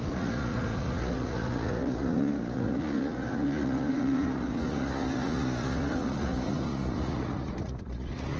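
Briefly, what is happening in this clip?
KTM motocross bike's engine revving hard, its pitch climbing and dropping again and again as the rider works the throttle and shifts gears.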